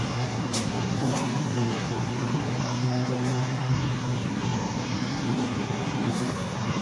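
Steady low droning background hum with a soft click about a second in.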